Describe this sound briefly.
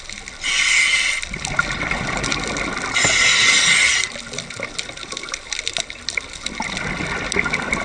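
Scuba diver breathing through a regulator underwater.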